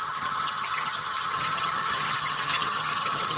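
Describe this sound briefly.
Water running steadily from a utility-sink faucet onto a foam dirt-bike air filter held under the stream, rinsing out the detergent and dirt.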